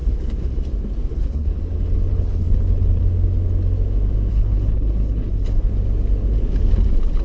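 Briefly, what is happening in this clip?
Car driving over soft beach sand, heard from inside the cabin: a steady low rumble of engine and tyres.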